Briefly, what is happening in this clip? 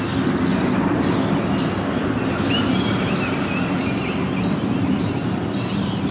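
Outdoor lakeside ambience: birds calling and singing now and then over a steady low background hum.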